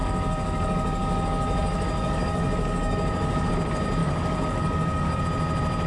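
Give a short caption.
Bell 206 JetRanger helicopter in flight, heard from inside the cockpit: the steady whine of its Allison 250 turbine, several high tones held level, over a dense rumble of rotor and airflow.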